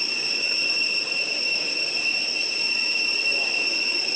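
Cicada chorus: a steady, unbroken high-pitched drone, over a faint low background rumble.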